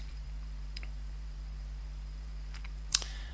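Low steady hum with a few faint ticks and one sharp click about three seconds in.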